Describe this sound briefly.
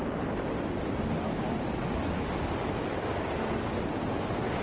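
Steady, loud wind rushing over the camera's microphone during a tandem parachute descent under an open canopy.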